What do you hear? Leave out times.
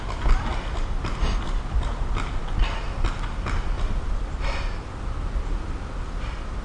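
Paintball markers firing.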